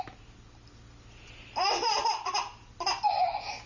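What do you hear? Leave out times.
A baby laughing in four bouts of giggles.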